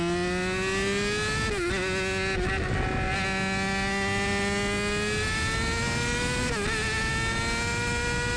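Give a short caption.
2008 Yamaha R6's inline-four engine through an Akrapovic exhaust, accelerating up through the gears.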